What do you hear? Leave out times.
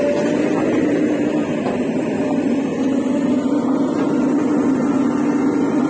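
JCB 3DX backhoe loader's diesel engine running steadily under load while its hydraulics work the digging arm.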